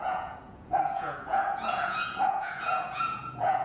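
A dog barking in a quick run of short, high-pitched barks, about two or three a second.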